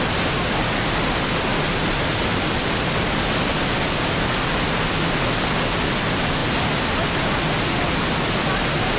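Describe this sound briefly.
High Shoals Falls on Jacob Fork: the steady rush of a waterfall pouring over rock into a pool, as an even, unbroken roar of falling water.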